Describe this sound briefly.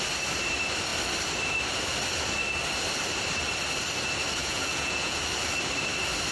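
Forest insects droning: a steady high-pitched whine with a faint, slow pulsing.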